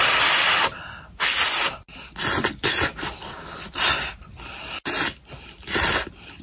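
Ramen noodles being slurped: one long slurp of about a second, then a run of short slurps.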